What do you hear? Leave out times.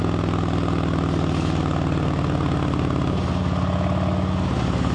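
2017 Harley-Davidson Road Glide Special's Milwaukee-Eight 107 V-twin running at highway speed.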